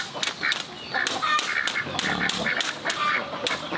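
Domestic ducks quacking repeatedly, over the quick, regular scraping strokes of a machete blade shaving thin bamboo strips.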